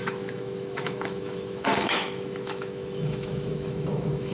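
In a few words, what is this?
cake pan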